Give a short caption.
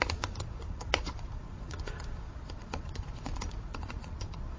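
Typing on a computer keyboard: a run of quiet, irregular key clicks over a faint low hum.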